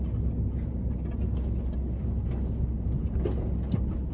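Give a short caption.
Car driving on a sandy dirt track, heard from inside the cabin: a steady low rumble of engine and road.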